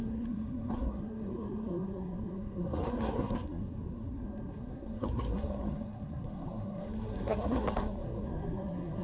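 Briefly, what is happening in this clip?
Lamborghini Urus twin-turbo V8 with a Capristo catback exhaust running at low revs at a steady pace.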